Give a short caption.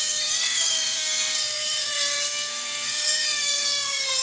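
Angle grinder grinding on a steel wheel hub clamped in a vise.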